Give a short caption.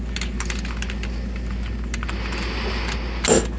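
Padlock being taken apart with a screwdriver.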